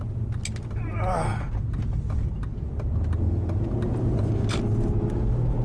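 BMW E36 M3's S52 straight-six running while the car drives at road speed, heard from inside the cabin as a steady low drone with road noise. The drone grows a little louder and fuller about halfway through.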